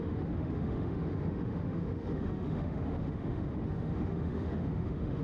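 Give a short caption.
Steady cabin noise of airflow and engines inside an Airbus A380-800 on approach.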